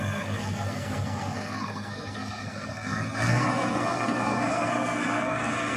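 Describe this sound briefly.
Mahindra 475 DI tractor's diesel engine pulling a trolley loaded with soil.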